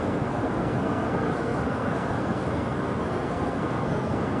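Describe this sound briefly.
Car ferry's engines and machinery running steadily while berthing, a constant rumble with a few brief faint knocks.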